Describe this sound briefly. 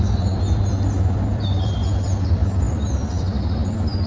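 Small songbirds singing and chirping, with many short high trills and calls one after another, over a steady low rumble of background noise.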